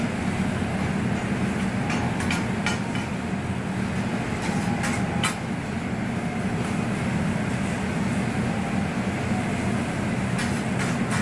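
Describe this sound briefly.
Metal spatulas clicking and scraping irregularly against a large round flat-top griddle as food is tossed and chopped, over a steady low hum.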